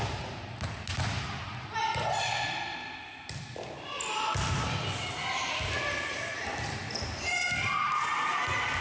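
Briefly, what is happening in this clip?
Volleyballs bouncing and being struck on a hard gym court, a string of sharp impacts at irregular intervals, with voices in the background.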